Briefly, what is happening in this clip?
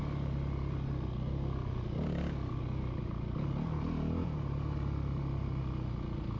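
Yamaha WR250F's 250 cc single-cylinder four-stroke engine running at a steady low speed, its pitch holding level throughout.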